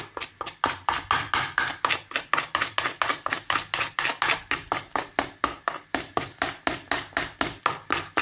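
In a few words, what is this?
spoon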